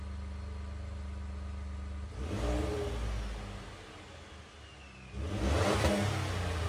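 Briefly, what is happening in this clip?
Ford F-150's 3.5-litre EcoBoost twin-turbo V6 running through its stock exhaust, heard at the tailpipe: a steady idle.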